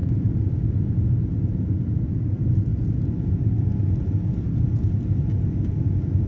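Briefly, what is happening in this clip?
Airliner cabin noise during the climb after takeoff: the jet engines and rushing air make a steady low rumble heard from inside the cabin, with a faint steady whine above it.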